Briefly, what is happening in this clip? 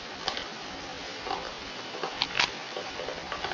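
Hands opening an iPod Touch's clear plastic retail case: scattered light taps, scrapes and clicks of plastic over a steady hiss.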